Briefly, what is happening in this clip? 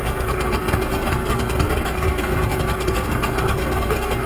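Selva 45 hp outboard engine idling steadily with its leg in a barrel of water. It has been restarted after standing unused for over a year, with the idle turned up on both carburettors.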